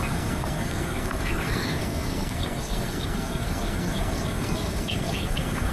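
Small birds chirping in short, scattered calls over a low, steady background rumble.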